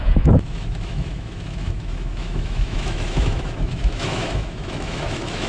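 Thunderstorm wind buffeting the microphone, with a sharp gust under half a second in. Then steady heavy rain pelting the car's roof and windshield, heard from inside the cabin, before the wind noise comes back near the end.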